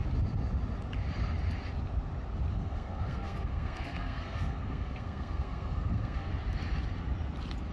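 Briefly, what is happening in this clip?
BMW 335d's twin-turbo straight-six diesel idling steadily, a low rumble heard from outside the car, with a little wind on the microphone.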